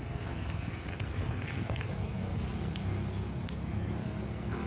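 Insects droning steadily at a high pitch, fading somewhat about two seconds in, with a few faint ticks over a low rumble.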